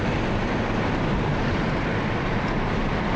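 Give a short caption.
A moving car's road noise: a steady rumble of tyres and engine, with a few faint brief knocks.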